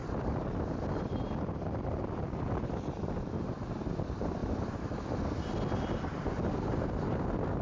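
Steady road and wind noise from a moving vehicle, with wind rumbling on the microphone.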